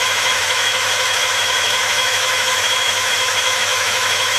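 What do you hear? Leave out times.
A few light clicks.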